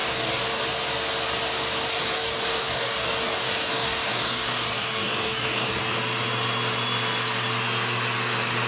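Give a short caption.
Portable jobsite table saw running with a steady motor whine while ripping African mahogany boards.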